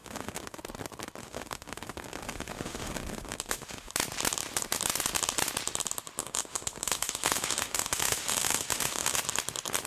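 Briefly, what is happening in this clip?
Lesli fireworks fountains burning on the ground: a steady hiss of spraying sparks with crackling.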